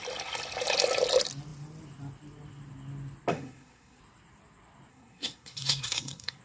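Water pouring into a pressure cooker over soaked chana dal and potato chunks for about two seconds, then settling quietly, with a single click about three seconds in.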